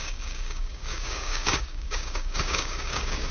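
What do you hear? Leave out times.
Sparkler packaging being handled.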